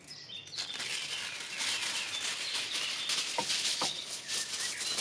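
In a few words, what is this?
aluminium foil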